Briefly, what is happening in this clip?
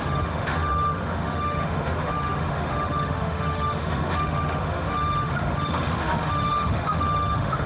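Two crawler bulldozers, a Cat D9 and a Komatsu D275, running their diesel engines with a steady low rumble as they work.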